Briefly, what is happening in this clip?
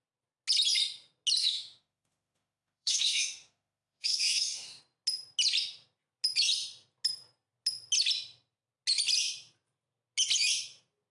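Lovebird giving a string of short, shrill chirping calls, often two or three in quick succession, with silent gaps between them.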